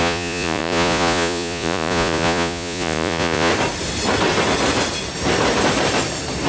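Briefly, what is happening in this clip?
Freight train of covered hopper cars rolling past.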